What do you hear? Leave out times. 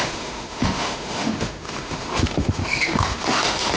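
Cardboard box and styrofoam packing scraping and rustling as exercise-bike parts are worked out of a snug box.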